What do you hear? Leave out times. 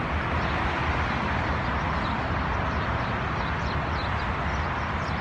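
A steady rush of multi-lane highway traffic with a low rumble beneath it. Short high chirps are scattered through it.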